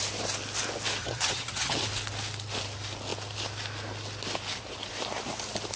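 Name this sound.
footsteps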